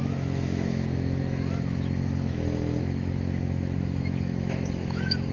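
A steady low mechanical hum made of several held pitches, which shift briefly about two and a half seconds in.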